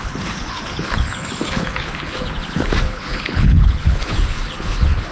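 Footsteps of someone walking over a gravel path: soft, uneven steps with a crunchy crackle, the heaviest thud about three and a half seconds in.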